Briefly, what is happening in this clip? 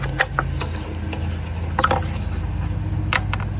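Scattered sharp plastic clicks and knocks as bulb sockets are twisted and pulled out of a Ford F-250 taillight housing.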